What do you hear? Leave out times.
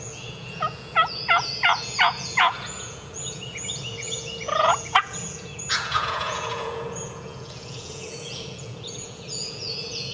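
Wild turkey gobblers gobbling.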